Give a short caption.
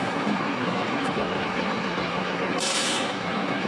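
Blue Bird bus engine idling steadily.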